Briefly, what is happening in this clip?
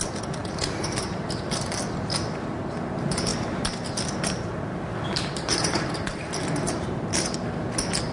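Clay poker chips clicking and clacking as they are handled and riffled at the table.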